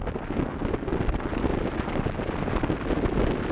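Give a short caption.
Loud, steady wind buffeting on the camera microphone from the rush of air on a fast bicycle descent.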